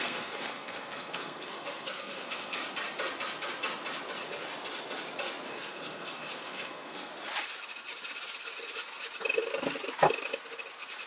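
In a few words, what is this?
power tool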